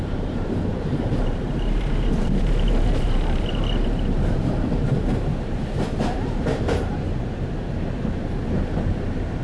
Poznan, Jerzyce district, express tram line - approaching downtown
trams slow down here and take several strong turns, constructions site clanks out of the window.